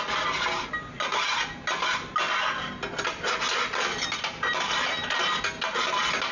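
Metal spatula scraping and knocking on a steel teppan griddle plate, many quick clicks and scrapes in an irregular run, as food residue is scraped off the plate.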